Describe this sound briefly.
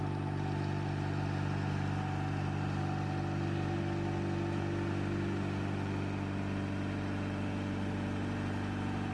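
Caterpillar E70B excavator's diesel engine running steadily as it works its hydraulics to lift and swing a load.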